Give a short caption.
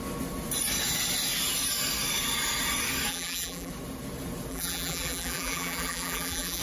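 Steel deba kitchen knife ground on a large rotating grinding wheel.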